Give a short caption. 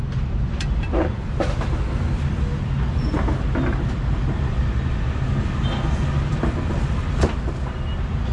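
Cleaver chopping a roast duck on a thick wooden chopping block.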